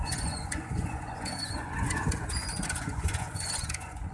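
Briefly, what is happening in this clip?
Tractor diesel engine running steadily while it tows a tined cultivator along a paved road.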